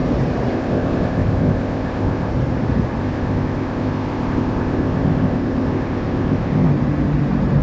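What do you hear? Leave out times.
Steady city road traffic noise, a continuous hum of passing vehicles.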